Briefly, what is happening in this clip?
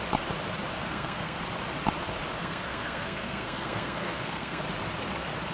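Small garden cascade: water spilling over several rock ledges into a shallow rocky pool, a steady, even rushing and splashing.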